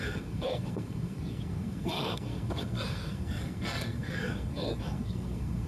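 A man breathing hard and gasping, winded from repeated sprints and burpees, with a breath every half second to a second. The loudest breaths come about two seconds in and near the end.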